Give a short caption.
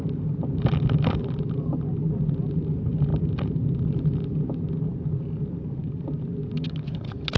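Road rumble and wind buffeting on a handlebar-mounted action camera as a road bike rolls at speed, with a few short crackles.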